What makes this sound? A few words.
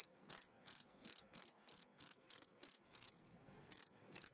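cricket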